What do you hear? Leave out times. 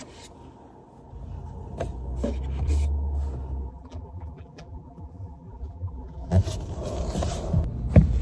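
Low rumble inside a car cabin, with scattered knocks, clicks and scraping handling noises.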